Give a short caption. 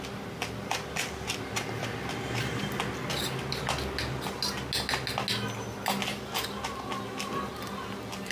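Metal spoon clinking and scraping against a ceramic plate while scooping up rice.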